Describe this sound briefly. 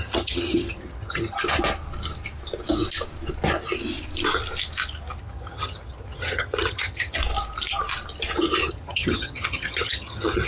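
Wet chewing and lip-smacking of a man eating fufu and egusi soup with fish by hand, a rapid, irregular run of sharp wet smacks and clicks.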